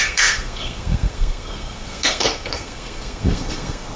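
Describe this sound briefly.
Hand tool work on a metal pedal-cluster part.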